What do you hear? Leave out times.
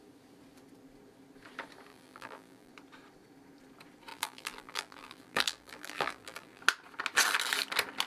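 Plastic bag of sliced bacon crinkling and rustling as it is handled, opened and emptied into a skillet.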